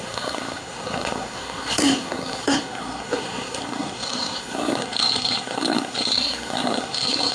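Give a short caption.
Domestic cat purring steadily, heard close up. A handful of sharp knocks cut through it.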